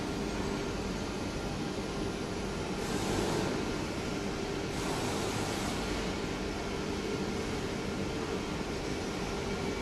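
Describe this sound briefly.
CNC nesting router running and cutting a board, its spindle noise riding over a steady machine hum. A high hiss from the cut rises and falls several times as the head moves through its passes.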